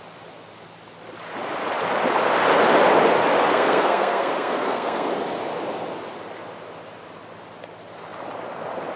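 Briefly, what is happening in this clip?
Heavy sea surf breaking over rocks and concrete tetrapods.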